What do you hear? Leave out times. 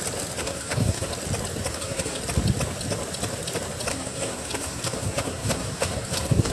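A motor running steadily, with water sloshing and thumps from live vannamei shrimp being handled in a crate of water, and many short clicks throughout.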